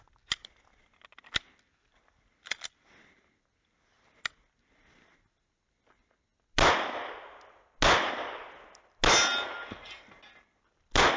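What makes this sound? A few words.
pistol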